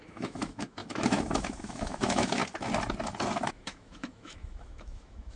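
Rustling and clicking of objects being handled close by: a dense stretch starting about a second in and lasting some three seconds, then a few scattered clicks.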